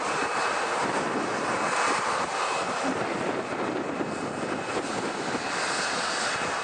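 Boeing 737-800's CFM56-7B jet engines running at low thrust as the airliner taxis: a steady rush with a faint, steady high whine.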